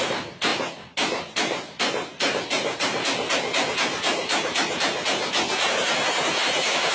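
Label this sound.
gunfire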